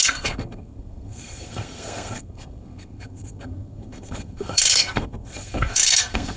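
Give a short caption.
Hand tools working on a stubborn locking axle nut.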